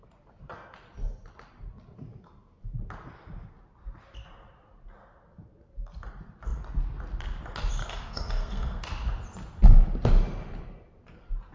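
Table tennis ball clicking off rackets and the table: a few scattered bounces at first, then a fast rally in the second half, with a louder thump about nine and a half seconds in.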